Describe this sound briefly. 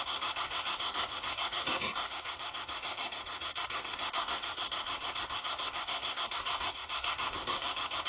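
Spirit box sweeping through radio stations: a steady rasping hiss of radio static, chopped into a fast, even flutter.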